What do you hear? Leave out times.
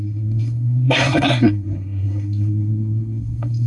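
Chewing and biting into a slice of pizza over a steady low hum in a car cabin.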